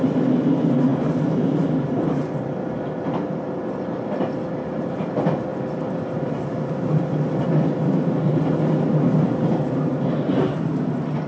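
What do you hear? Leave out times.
Limited express electric train running at speed, heard from inside the passenger car: a steady rumble of wheels on rail with frequent clicks from the rail joints.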